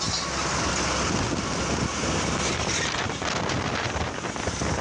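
Steady road and engine noise heard from inside a moving vehicle travelling along a highway, with wind rushing over the microphone and a few brief louder rushes between about three and four seconds in.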